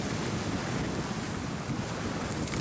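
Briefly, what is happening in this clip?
Wind buffeting the microphone of a camera moving fast downhill on skis, mixed with the continuous hiss and scrape of skis on packed snow, loud and steady with a couple of brief dips.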